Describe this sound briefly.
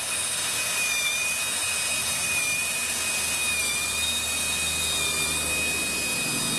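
500 RPM geared pneumatic air drill running steadily, a hiss with a high whine, turning a Jiffy mixer blade to blend the two-part sealant in its can.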